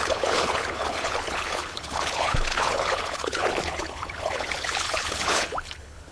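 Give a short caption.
Seawater trickling and splashing as wet arame seaweed is pulled by hand from a plastic basket standing in shallow water.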